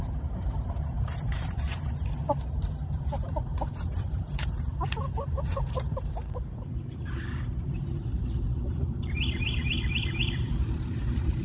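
Chicken hens clucking softly in short quick runs of notes as they forage, with a few light clicks, over a steady low rumble. Near the end a small bird chirps a quick run of about five high notes.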